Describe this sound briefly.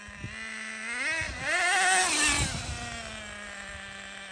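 Traxxas Nitro Rustler's Pro 15 two-stroke nitro engine idling and revving hard several times, its pitch climbing and falling with each burst of throttle.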